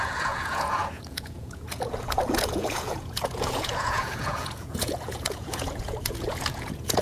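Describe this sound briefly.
Spinning reel cranked in short bursts while a hooked redfish pulls on the line, with water sloshing against the boat hull.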